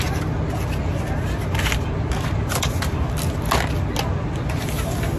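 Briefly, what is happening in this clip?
Small packaged lip oils being handled and sorted on a table: a few light clicks and taps.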